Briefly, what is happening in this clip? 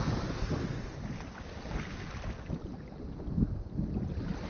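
Heavy surf breaking on a pebble beach: waves crash and wash in.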